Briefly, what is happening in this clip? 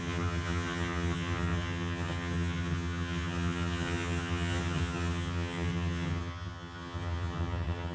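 Wind buffeting the microphone over the rolling noise of inline skate wheels on asphalt at speed, with a few sharp clicks.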